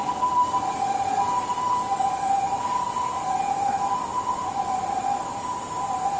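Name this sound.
ambulance siren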